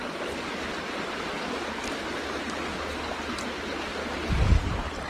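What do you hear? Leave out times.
Steady rush of a rain-swollen creek flowing past.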